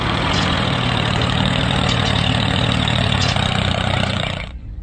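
Engine idling steadily with a low, even hum, which fades out about a second before the end.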